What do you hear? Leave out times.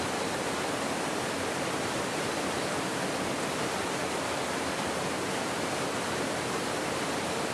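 Steady rush of a fast-flowing stream over rocks.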